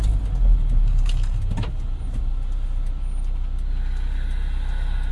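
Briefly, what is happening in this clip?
VW T3 van's engine running as heard from the driver's seat, its note rising and falling with changes in revs a few times, with scattered clicks and rattles from the cab.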